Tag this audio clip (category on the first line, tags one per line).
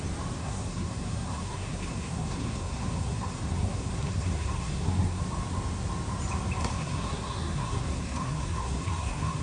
Soundscapes > Nature
silent
field-recording
birds
calm
forest